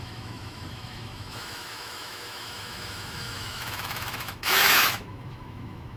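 Socket ratchet clicking in a quick run as the fuel-line clamp bolt is tightened, followed straight after by a short, loud burst of noise about four and a half seconds in.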